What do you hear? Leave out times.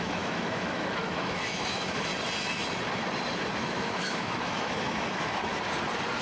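Norfolk Southern mixed freight train's boxcars and covered hopper cars rolling past at a steady pace. The steel wheels on the rail make a loud, continuous running noise.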